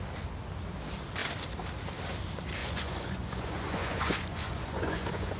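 Cord being wound around a wooden stake by hand: soft rustling and scraping of string against bark in a few short bursts, the loudest about a second in.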